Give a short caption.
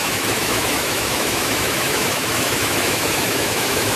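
Heavy rain pouring down on roofs and trees, a steady, even rushing hiss without letup.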